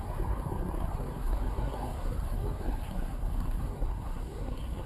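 Steady road and engine rumble of a moving car, picked up from inside the cabin by its dashboard camera.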